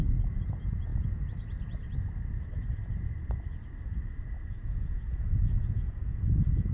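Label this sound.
wind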